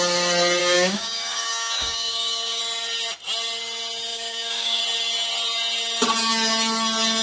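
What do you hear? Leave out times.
Cordless oscillating multi-tool running with a steady high buzz, its blade cutting into a hard plastic battery case.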